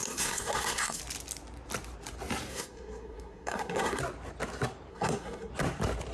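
Plastic wrapping on a trading-card box crinkling and tearing as it is opened by hand, mixed with irregular clicks and sharp knocks of cardboard being handled. The loudest knock comes about five and a half seconds in.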